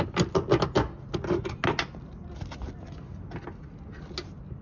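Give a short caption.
Seat belt retractor and its webbing being handled and fitted back into a car's door pillar.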